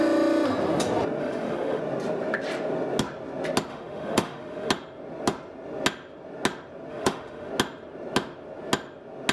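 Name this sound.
hammer on anvil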